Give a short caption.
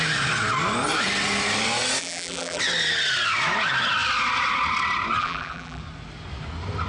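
Turbocharged Volvo 740 doing a burnout: the engine is revved up and down again and again while the spinning rear tyres screech and skid.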